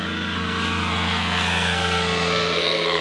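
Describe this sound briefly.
Two-stroke engine and propeller of an Avid light aircraft.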